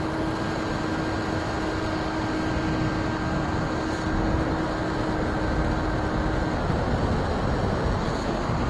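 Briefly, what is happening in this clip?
Steady rush of wind over the onboard camera of a Bixler 2 RC plane in flight, with the faint hum of its NTM 1400kv brushless motor driving a 9x6 pusher propeller.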